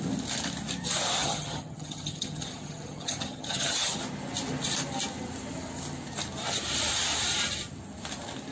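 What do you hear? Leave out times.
Dry, dusty sand scooped, squeezed and dropped by hand in a basin: gritty rustling and crunching.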